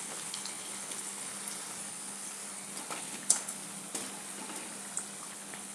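Potato vadas deep-frying in hot oil in an aluminium kadhai on low heat: a steady bubbling sizzle. A few light clicks of a slotted metal spoon against the pan come through, the sharpest a little after three seconds in.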